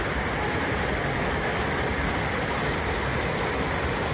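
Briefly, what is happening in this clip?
Steady rushing of a mountain creek running over rocks, an even, unbroken sound at a constant level.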